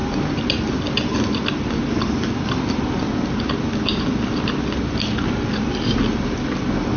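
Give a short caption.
Close-miked chewing of crispy fried onion pakoras, with scattered sharp crunches and mouth clicks over a steady low hum.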